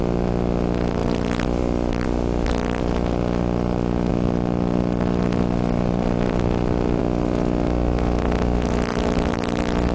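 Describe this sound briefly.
Loud, steady electrical buzz with many evenly spaced overtones: hum in the recording rather than any sound from the field. Short crackles of noise break through it a few times.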